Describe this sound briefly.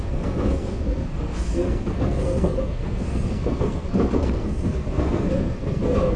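Two-car Kintetsu electric train running, heard from inside the driver's cab: a steady low rumble with wheels clacking over rail joints.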